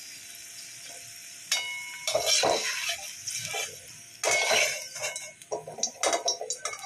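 A perforated steel skimmer scrapes and clinks against a steel kadhai as fried potatoes are scooped out of the frying oil. The scrapes and clinks come in a series of short strokes, starting about one and a half seconds in.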